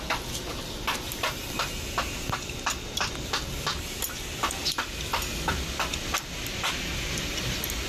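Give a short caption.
Hand tools tapping and knocking on bicycle parts.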